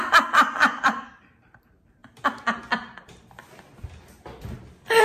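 A woman in a fit of laughter: a fast run of loud laughs that dies away about a second in, softer laughs a couple of seconds later, and a loud fresh burst of laughter near the end.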